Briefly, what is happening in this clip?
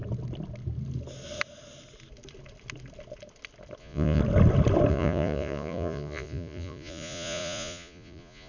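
A scuba diver breathing through a regulator, heard underwater.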